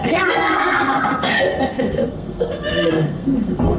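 Women's voices chatting and chuckling.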